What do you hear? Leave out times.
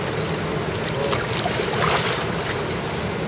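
Steady rush of river water.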